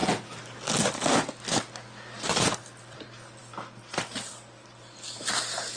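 Plastic air-pillow packing and cardboard box flaps rustling and crinkling in irregular bursts as the packing is pulled out of a cardboard box.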